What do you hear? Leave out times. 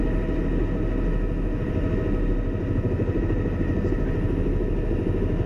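Bell LongRanger II helicopter heard from inside the cockpit: steady turbine engine and rotor noise, a dense low rumble with a high whine.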